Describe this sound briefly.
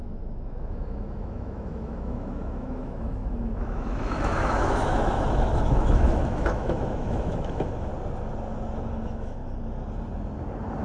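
Road traffic heard during a drive through city streets: a steady low rumble of engines and tyres.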